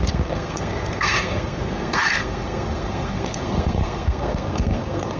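A metal fork stirring and scooping stir-fried instant noodles on a wooden tray. There are short scrapes and clicks, and two louder scraping bursts about one and two seconds in.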